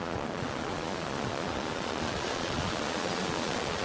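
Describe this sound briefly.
Ocean surf on a beach.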